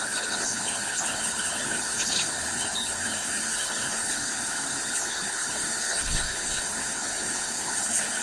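Ultrasonic dental scaler whining steadily as it works stain off teeth fitted with metal braces, mixed with the hiss of a dental suction tube. There is a brief louder bump about six seconds in.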